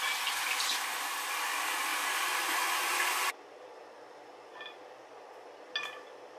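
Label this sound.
faucet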